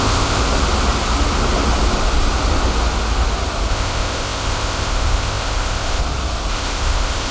Beermannstr., garden entrance near houses, night ambience, wind, city hum and passing train
(Sony PCM D50, DPA4060)